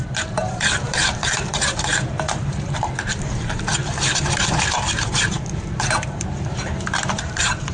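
A spoon stirring a thick yogurt-and-spice marinade in a glass bowl: quick, irregular clinks and scrapes against the glass. Some clinks near the end ring briefly.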